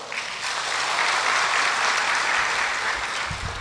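Audience applauding, a fairly faint, steady clapping that builds up just after the start and thins out near the end.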